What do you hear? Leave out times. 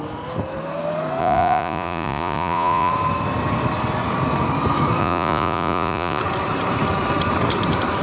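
Sur-Ron X electric dirt bike's motor whining as it accelerates.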